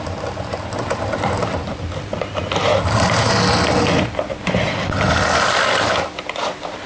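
Roco O-gauge Plymouth model locomotive on test: its small electric motor whirring with gear and wheel clatter as it runs along the track, in two short runs, about two and a half seconds in and again about four and a half seconds in, with small clicks between.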